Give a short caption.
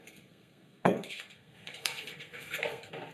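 A metal spoon clinking and scraping against a ceramic mug and jar, with sharp knocks as a jar lid and utensils are set down.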